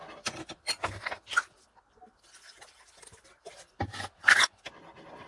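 Small cups and a bottle being handled and set down on a stone countertop: a cluster of scrapes and knocks at the start, quieter rustling, then another sharp handful of knocks a little after three and a half seconds in.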